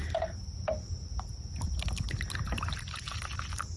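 Beer poured from an aluminium can into a plastic tub, splashing and fizzing into foam as it fills, with a couple of sharp clicks in the first second; a low rumble runs underneath.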